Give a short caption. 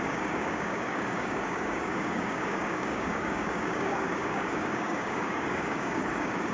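Large band sawmill running steadily, its blade sawing through a merbau log. A loud, even noise that does not let up.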